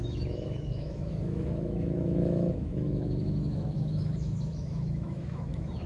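A steady motor hum, growing louder and then shifting in pitch about two and a half seconds in, over low outdoor rumble.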